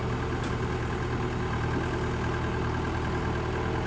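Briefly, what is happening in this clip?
Kubota DC-93 Extra rice combine harvester's diesel engine running at a steady speed as the tracked machine is driven slowly.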